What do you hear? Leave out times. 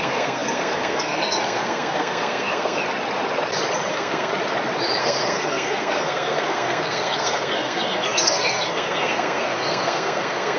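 Steady rush of running water, with many brief high bird chirps scattered over it.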